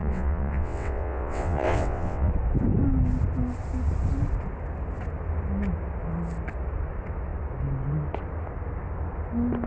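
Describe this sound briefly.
A low voice humming a slow tune in short held notes that step up and down in pitch, over a steady low rumble like wind on the microphone.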